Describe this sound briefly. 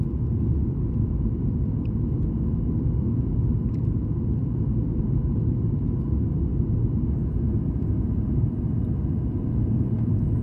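Steady low rumble of an airliner's jet engines and airflow heard inside the passenger cabin in flight.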